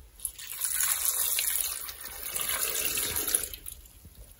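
Warm milk being poured into a blender jar, a faint liquid pour in two stretches with a short break between.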